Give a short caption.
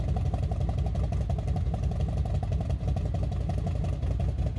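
Mi-1M helicopter's seven-cylinder radial piston engine running steadily and loudly.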